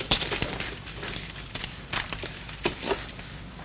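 A few short, sharp clinks and knocks, the strongest about a quarter second in and a cluster between two and three seconds in: spoons used as tyre levers working against a bicycle wheel rim.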